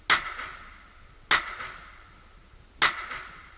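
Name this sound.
handgun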